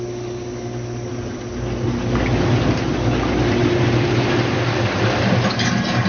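Water rushing and splashing into a hot tub from the inlet in the tub wall, over a steady pump hum. The rushing grows louder about two seconds in.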